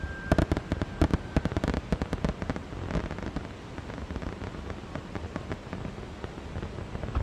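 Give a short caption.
Fireworks going off.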